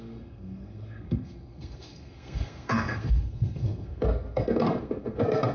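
Irregular knocks, clunks and clicks of hands handling fittings at a kitchen sink. They start about three seconds in, after a quiet opening.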